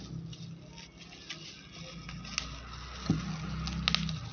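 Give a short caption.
Black plastic wrapping crinkling and rustling as hands handle and pull it open, with irregular sharp crackles and clicks.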